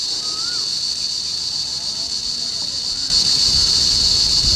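Insects droning steadily in a single high-pitched band in pine forest. A little past three seconds in, the sound gets louder and a low rumble joins it.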